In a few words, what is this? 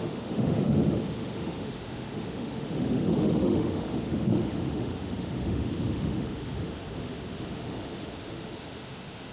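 thunder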